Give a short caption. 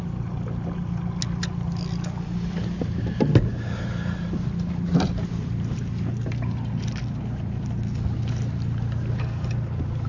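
Boat motor running steadily at trolling speed, a constant low hum.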